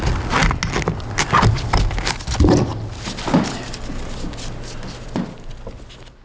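A welded steel leg bar being worked into a square steel bracket: irregular metal-on-metal clicks, knocks and scrapes, thinning out and dropping away just before the end.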